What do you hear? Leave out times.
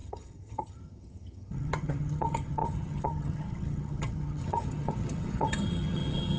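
Wooden rolling pin rolling out a puri on a round board.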